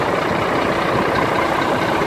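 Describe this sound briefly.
Scania P410 truck's six-cylinder diesel engine idling steadily.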